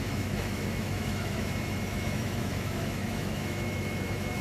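Steady low mechanical drone with a thin, constant high whine above it; nothing starts or stops.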